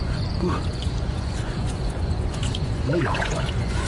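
Water trickling and dripping as a wet wire-mesh fish trap full of fish is handled in shallow muddy water, with small clicks and splashes. A short voice-like sound about three seconds in.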